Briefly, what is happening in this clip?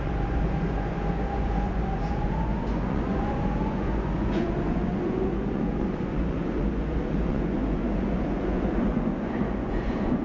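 Lisbon Metro train heard from inside the car, pulling away and running through the tunnel: a steady low rumble and rushing noise.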